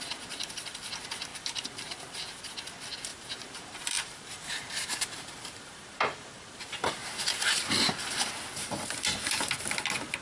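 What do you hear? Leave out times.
Ratchet wrench clicking as it loosens the distributor's mounting bolts on a Honda D16Y8 engine.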